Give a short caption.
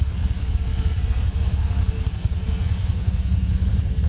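Can-Am Outlander 500 XT ATV's V-twin engine idling steadily.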